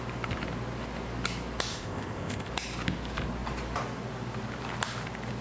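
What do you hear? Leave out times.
Steady machine hum with scattered sharp clicks and taps.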